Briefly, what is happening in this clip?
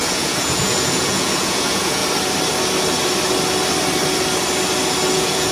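Table saw running steadily with a whining motor, its blade ripping pine boards lengthwise.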